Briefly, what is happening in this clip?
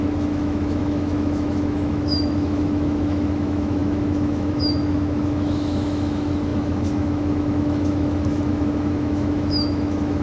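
Diesel locomotive idling: a steady hum with one strong held low tone.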